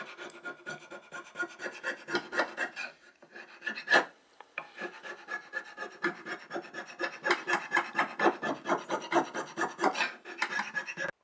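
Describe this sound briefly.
A blunt chisel scraped rapidly back and forth across a wooden block, smoothing torn grain.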